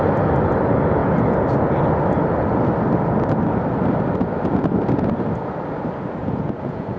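Boeing 747-400 freighter's jet engines, a steady deep roar as the jumbo rolls out on the runway after touchdown, fading away from about five and a half seconds in.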